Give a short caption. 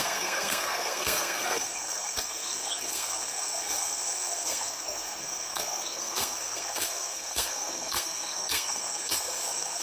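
Insects trilling in one steady high tone.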